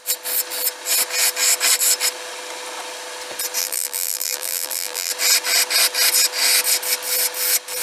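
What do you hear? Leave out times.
Wood lathe running with a steady hum while a hand-held gouge cuts into a spinning wooden blank, hollowing its face.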